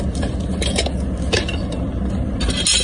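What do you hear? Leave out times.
Farrier's hand tools working a horse's hoof: a rasp and a hoof knife scraping and paring hoof horn against the steel shoe, in many short, sharp scrapes and clicks.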